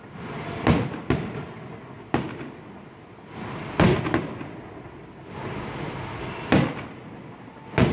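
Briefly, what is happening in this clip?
Aerial firework shells bursting in a public display.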